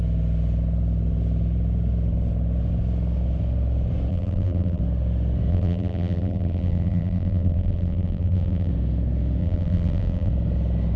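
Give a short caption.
Vehicle engine running steadily under load while towing a stuck pickup through soft sand on a recovery strap.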